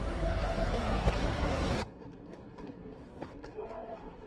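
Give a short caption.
Subway train running, heard from inside the car.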